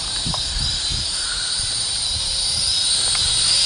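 ScharkSpark Wasp SS40 toy quadcopter's small motors and propellers humming in a steady high whine that wavers slightly in pitch, with wind gusting on the microphone underneath.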